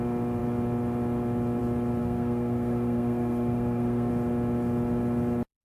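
Steady electrical hum with many even overtones, standing in for a lost video feed; it cuts off suddenly near the end.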